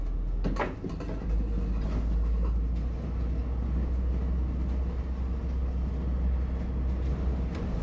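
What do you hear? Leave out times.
Inside an ADL Enviro400H MMC hybrid bus on the move.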